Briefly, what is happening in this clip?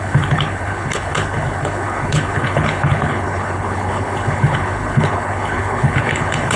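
Buttons of a Casio scientific calculator being pressed: an irregular run of soft clicks, with a few sharper presses among them, as a calculation is keyed in.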